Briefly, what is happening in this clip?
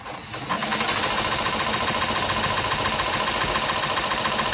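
Electric bike's BLDC hub motor wheel spinning up off the ground.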